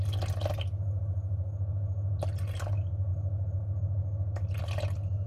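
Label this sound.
pouring water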